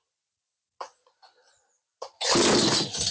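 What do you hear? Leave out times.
BU-KO chainsaw being pull-started with its chain brake on.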